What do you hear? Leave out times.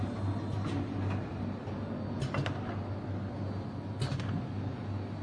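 UV coating machine with an automatic sheet feeder running: a steady low motor hum.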